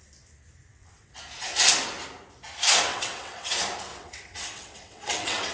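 A long-handled scraper working edible swiftlet nests off wooden roosting planks: a series of short scraping strokes, roughly one a second, starting about one and a half seconds in.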